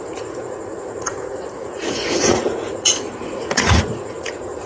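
Eating at a plate: a fork clicks a few times against a ceramic plate, the loudest click about four seconds in, with soft chewing noises between.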